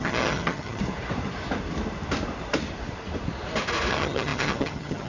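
Passenger train rolling along the track: a steady rumble of the cars, with irregular clicks and knocks as the wheels pass over rail joints.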